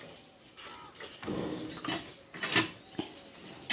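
Cattle making a short, low call about one and a half seconds in, followed by a few scattered short knocks and snorts.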